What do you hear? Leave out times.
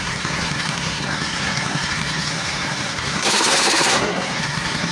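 Shots from a .30-bore pistol, each blast so loud that the recording is overloaded.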